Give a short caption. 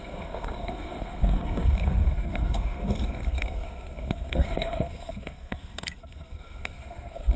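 Muffled underwater noise from a camera held under the water.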